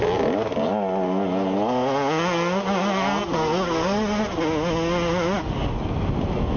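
KTM 150 XC two-stroke dirt bike engine revving hard under acceleration, its pitch rising and falling as the throttle and gears change over rough ground. Near the end the engine note drops away, leaving a rough rushing noise.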